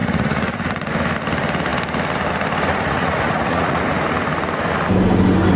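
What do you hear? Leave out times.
Steady engine and rotor noise of a military aircraft in flight, heard from inside the aircraft, with a low drone.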